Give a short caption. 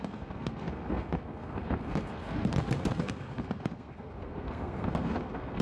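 Aerial firework shells bursting in rapid volleys: many bangs and crackles overlapping in waves.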